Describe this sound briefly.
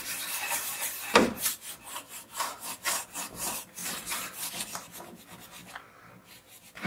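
Cloth rag rubbed back and forth by gloved hands over the stained wooden rails of an antique table frame.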